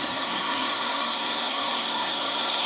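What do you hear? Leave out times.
CNC bead-making wood lathe running.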